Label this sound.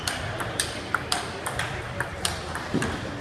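table tennis ball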